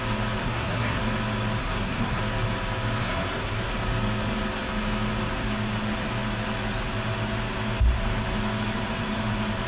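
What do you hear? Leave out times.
XT-D3 Pro dual-extruder 3D printer running, its fans and stepper motors making a steady hum with several constant whining tones.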